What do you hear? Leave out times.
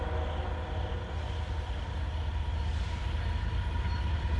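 Norfolk Southern freight locomotive horn sounding a series of long blasts at a grade crossing over the deep rumble of diesel engines; the later blasts are fainter as the locomotives pass.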